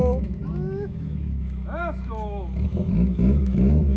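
Lifted Toyota truck's engine running low and steady after a burnout, swelling a little near the end, with a few short calls from voices over it.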